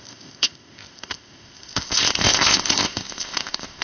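Clear plastic bag crinkling around a plastic model-kit sprue as it is handled and turned over. A few faint crackles come first, then a loud burst of crinkling about two seconds in that lasts around a second.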